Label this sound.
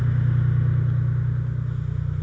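fire engine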